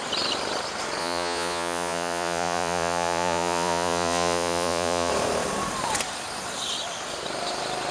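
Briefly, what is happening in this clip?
Go-kart engine heard from on board during a lap: its pitch climbs steadily as it accelerates and drops sharply each time the throttle is lifted for a corner, several times over.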